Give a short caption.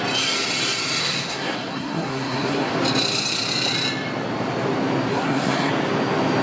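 Washington Metro Red Line train running through an underground station: a steady rumble of wheels on rail under a low motor hum.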